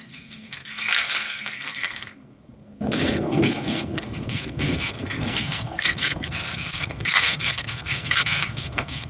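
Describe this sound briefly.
Aerosol can of DuraCoat firearm coating spraying in short hissing bursts, mixed with handling noise.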